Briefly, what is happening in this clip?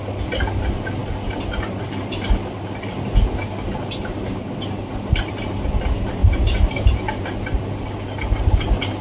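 A cat licking and grooming, heard as faint, irregular wet clicks with a few soft low bumps, over a steady low hum.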